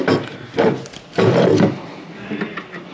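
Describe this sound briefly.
Handling knocks and clicks from a factory Nissan ECU's opened metal case being set on a table and worked with a screwdriver.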